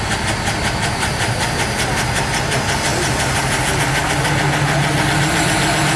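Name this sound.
diesel engine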